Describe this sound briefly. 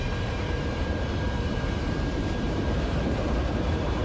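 Freight train's autorack cars rolling steadily past on the rails, a continuous loud rumble and rattle of wheels and couplings. A thin steady high tone runs over it.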